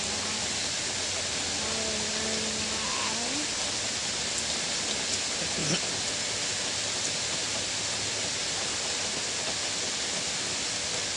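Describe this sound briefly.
Steady rain falling, an even hiss.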